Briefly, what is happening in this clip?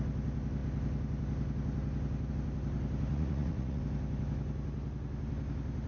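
Mill machinery running, a steady low hum with no change in pitch or rhythm.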